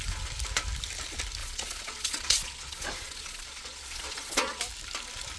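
Dry sticks and twigs snapping and cracking as they are broken and gathered by hand: several sharp snaps over a faint crackling hiss.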